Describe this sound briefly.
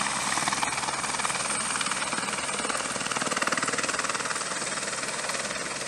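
Firefighting helicopter's rotor and turbine running steadily as it flies and hovers low over a river to fill its water bucket.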